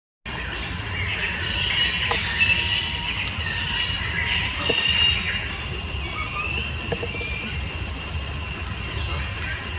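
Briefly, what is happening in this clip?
Forest ambience: insects droning at several steady high pitches.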